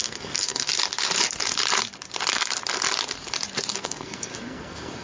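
Foil trading-card pack torn open and its wrapper crinkled in the hands, a dense crackling that stops about three and a half seconds in.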